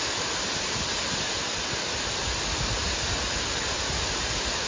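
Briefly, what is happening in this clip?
Steady, even rushing of a tall waterfall pouring in several strands down a cliff face.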